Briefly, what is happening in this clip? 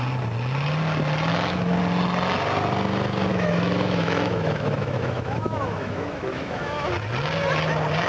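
Rock crawler buggy's engine working hard up a loose rock climb, its pitch rising and falling as the throttle is blipped.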